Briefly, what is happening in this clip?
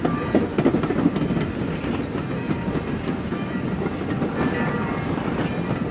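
Steam locomotives hauling a passenger train, their exhaust chuffing steadily under load, with the rumble of the train along the track.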